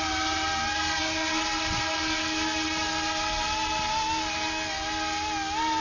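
Electric RC scale helicopter (YUXIANG F09-S, Coast Guard UH-60) in flight: a steady high motor-and-rotor whine whose pitch wobbles slightly as the throttle is worked, briefly rising about five and a half seconds in, over a steady lower hum.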